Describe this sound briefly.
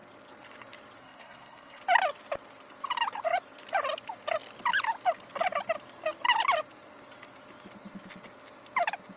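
A dog whimpering softly: runs of short, high, squeaky whines that mostly fall in pitch, in several clusters with gaps between.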